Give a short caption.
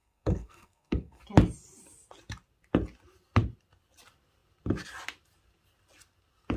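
Footsteps in big chunky-heeled sandals.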